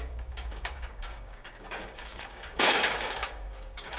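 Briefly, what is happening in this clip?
Scattered clinks, knocks and rattles of camp gear being handled, including an aluminium pot set placed beside a two-burner gas camp stove.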